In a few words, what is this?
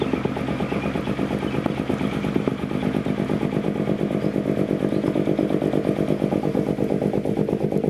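pneumatic impactor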